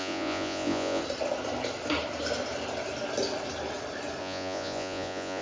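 Water running steadily from a kitchen tap, with a few light knocks in between.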